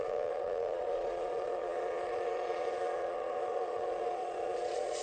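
A steam locomotive's whistle sounding one long, steady blast, several notes at once, over a hiss of steam; rhythmic steam chuffs begin near the end.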